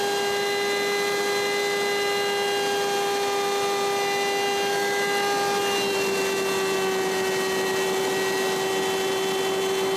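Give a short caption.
Cessna 172 cockpit noise.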